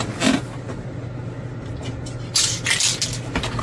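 Handling sounds of small metal Tamiya spray cans being picked out of a rack: a light knock about half a second in, then a short spell of clatter and rattling from about two and a half seconds in.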